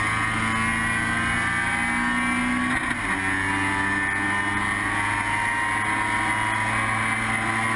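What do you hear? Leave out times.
Mazda RX-7 IT7 race car's 12A rotary engine running hard at high revs.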